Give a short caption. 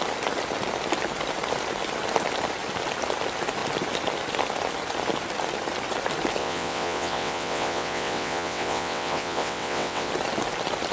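Steady rain falling, an even hiss with many small drop ticks scattered through it.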